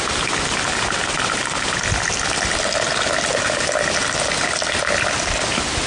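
Liquid poured in a thin, steady trickle from a small metal pot into a cup, faint.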